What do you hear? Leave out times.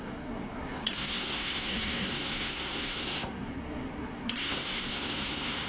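Ultrasonic cleaner running a tank of water, its cavitation making a loud high-pitched hiss that switches on and off.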